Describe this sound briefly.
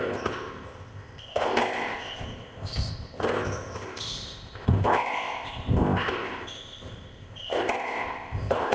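Squash rally.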